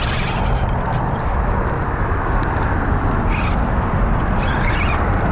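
Steady wind rushing over the microphone, with a few faint clicks from a spinning reel being cranked as a small fish is reeled in.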